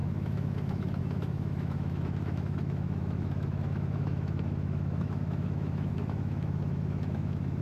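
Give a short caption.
Ride-on miniature railway train running along its track: a steady motor drone with scattered clicks and clatter from the wheels on the rails.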